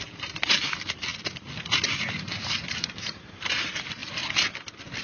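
Thin plastic grafting film crinkling and crackling in irregular bursts as it is stretched, twisted and wound around a guava graft union.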